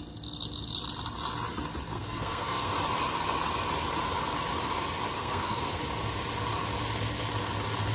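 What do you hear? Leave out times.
Aerosol can of whipped cream spraying.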